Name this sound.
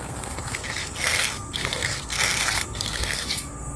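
scraping tool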